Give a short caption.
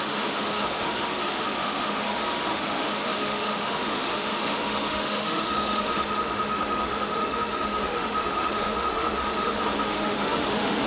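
Small flat-die feed pellet mill driven by an electric motor, running steadily under load as it presses corn and chopped green leaves into pellets. A steady hum sits under the machine noise.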